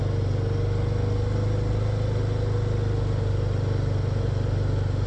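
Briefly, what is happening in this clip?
Honda ATV engine running at a steady speed while being ridden, a loud continuous hum with a faint, slightly wavering higher tone over it.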